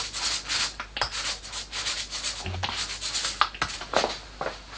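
A small roller spreading glue over a plywood panel, rolled back and forth in quick repeated strokes with a rubbing sound; the strokes thin out after about four seconds.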